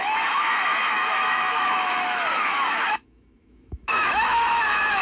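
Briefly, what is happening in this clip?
Basketball gym crowd: many voices shouting and cheering at once, with no single voice standing out.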